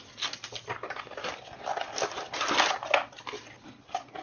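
Packaging being handled: a small clear plastic bag crinkling and rustling in the hand and a cardboard graphics card box being lifted and shifted, with irregular light clicks and knocks.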